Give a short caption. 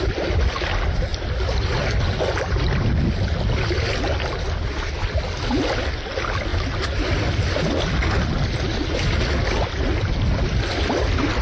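Wind buffeting the microphone over steady outdoor water noise at a riverbank.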